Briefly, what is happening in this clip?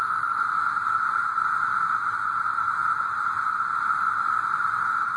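Dense chorus of cicadas in the trees: one steady, unbroken, mid-pitched drone that neither rises nor falls.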